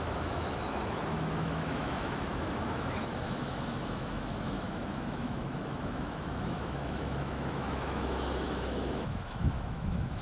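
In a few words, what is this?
traffic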